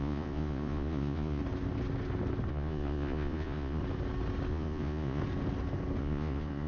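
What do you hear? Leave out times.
Boat's outboard motor running at speed, with heavy wind on the microphone and a steady engine tone.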